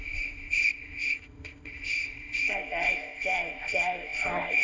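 A cricket chirping steadily, about two chirps a second, with a brief gap in the sound about one and a half seconds in. From about halfway through, a man laughs in short bursts.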